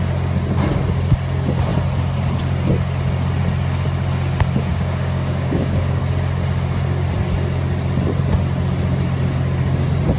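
Heavy machinery running with a steady low hum, with a few faint light clicks over it.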